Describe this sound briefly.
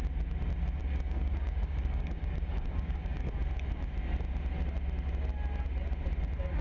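Engine of a cruise ship's tender boat running steadily under way, a loud, low, even drone heard inside the enclosed passenger cabin.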